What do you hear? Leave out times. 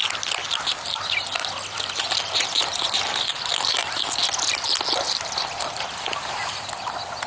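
A meerkat chewing a scorpion: irregular, rapid crunching clicks, with short calls from the meerkats in among them.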